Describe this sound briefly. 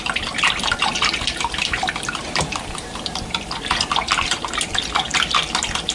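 A fork stirring jerky spices and cure into ice water in a bowl.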